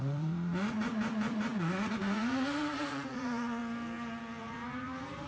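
Citroën Saxo S1600 rally car's four-cylinder engine revved high at the start line, then launching hard about half a second in with a sudden burst of crackling noise. The note dips at an upshift around one and a half seconds in, then holds steady and fades a little as the car pulls away.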